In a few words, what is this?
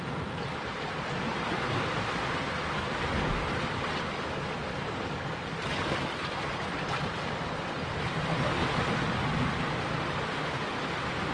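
sea waves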